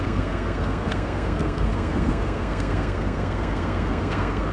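Steady low rumble of trains moving on the tracks, with a few faint clicks about a second apart.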